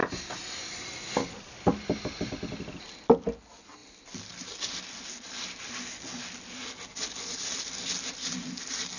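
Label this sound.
screwdriver, paper towel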